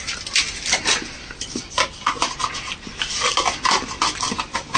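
A person chewing an edible viola flower: irregular short wet mouth clicks and smacks.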